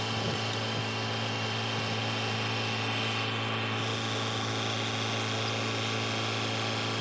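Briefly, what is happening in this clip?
John Deere 450H LGP crawler dozer's diesel engine running steadily while it pushes a load of brush and roots.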